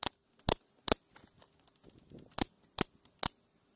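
Pneumatic nailer-stapler firing six times into a wooden batten, in two runs of three shots about 0.4 s apart with a pause of about a second and a half between the runs; each shot is a sharp snap.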